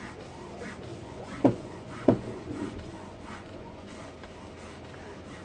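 Hand chisel cutting a small wooden spoon turning on a foot-powered pole lathe. Short scraping strokes come in a steady back-and-forth rhythm, about one and a half a second, as the cord spins the wood to and fro. Two louder knocks come a little over one and a half seconds in and again just after two seconds.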